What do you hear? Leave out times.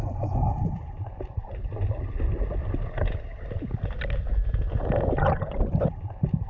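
Muffled underwater sound through a camera housing on a speargun: low irregular thumps.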